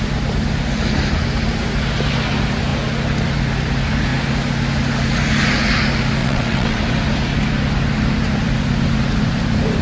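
City street traffic on a snowy road: a steady rumble of vehicles, with a louder hiss of a passing vehicle swelling about five seconds in.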